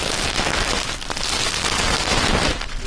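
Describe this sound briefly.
Ear-cleaning ASMR on the silicone ear of a binaural microphone.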